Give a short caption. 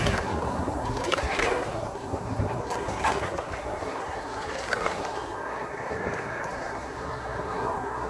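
Shallow seawater sloshing and splashing in irregular bursts, with wind on the microphone.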